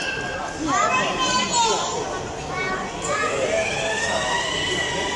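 Children's high-pitched voices calling and squealing in a large hall, ending in one long drawn-out call that rises and falls.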